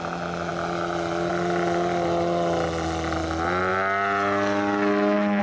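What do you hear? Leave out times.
Engine and propeller of a large radio-controlled AJ Laser aerobatic model plane in flight, a steady engine tone whose pitch shifts through the manoeuvres.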